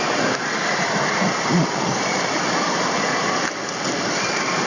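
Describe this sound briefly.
Steady rushing noise of water and air as a raft slides down an indoor water slide.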